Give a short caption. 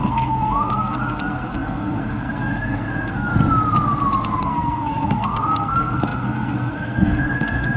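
A siren wailing.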